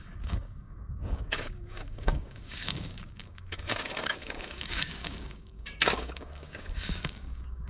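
Irregular cracks, crunches and knocks, with one short high chirp near the end.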